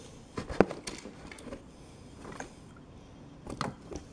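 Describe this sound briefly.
Plastic wrapping crinkling and rustling in short spells as a toy train engine is unwrapped by hand, with light clicks and knocks of the model being handled.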